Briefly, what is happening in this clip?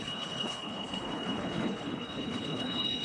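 Long train of empty coal hopper wagons rolling past on a curve: a steady rumble of wheels on rail, with high-pitched wheel squeal that comes and goes several times.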